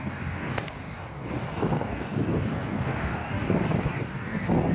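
Outdoor roadside noise: wind buffeting the phone microphone in irregular gusts over a low steady hum of traffic, with a single faint click about half a second in.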